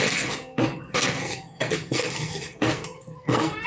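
Wire balloon whisk beating red velvet cake batter by hand in a plastic bowl: a quick run of swishing strokes, the wires scraping against the bowl about every half second to second.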